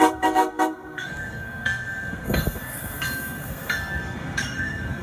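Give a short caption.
MBTA commuter rail train horn sounding several blasts as the train approaches.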